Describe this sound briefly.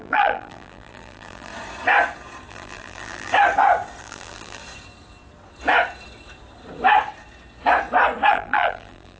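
Italian Greyhound barking repeatedly: single sharp barks and quick runs of two to four.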